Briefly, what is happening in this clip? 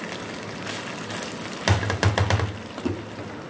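Macaroni and vegetables sizzling in a non-stick wok while a spatula stirs and scrapes the pan.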